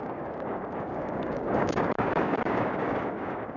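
Wind rushing over the microphone while skiing downhill, mixed with the hiss of skis sliding over snow; it swells about halfway through.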